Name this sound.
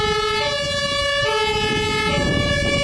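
siren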